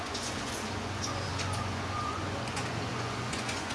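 A man chewing a mouthful of deep-fried fish, with faint scattered mouth clicks and a low steady hum running for about three seconds.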